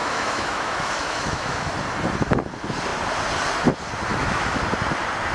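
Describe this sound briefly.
Boeing 757 jet engines running steadily as the airliner rolls along the runway, heard from a distance with wind buffeting the microphone.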